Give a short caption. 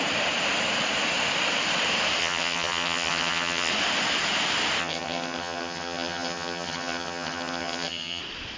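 Steady rushing of mountain cascades and stream water over rock, its loudness changing suddenly several times as different falls are heard.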